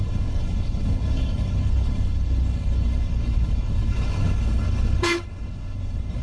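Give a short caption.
Bus engine and road noise, a steady low rumble heard from inside the bus.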